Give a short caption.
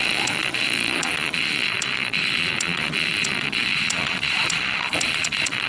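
HanRongDa HRD-737 portable receiver's speaker giving steady static hiss as it steps through VHF memory channels with no station coming in.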